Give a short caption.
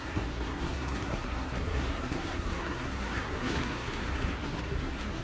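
Loaded crude-oil tank cars of a freight train rolling past, a steady rumble with the wheels clicking over rail joints.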